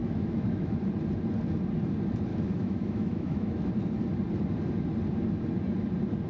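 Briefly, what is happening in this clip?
Steady low rumble inside the cabin of a Boeing 737-800 rolling on the ground after landing, with its CFM56-7B26 engines running.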